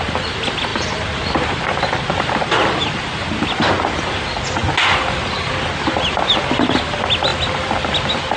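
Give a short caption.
A group of yellow ducklings peeping, with scattered short knocks and taps as they jostle in a plastic basin.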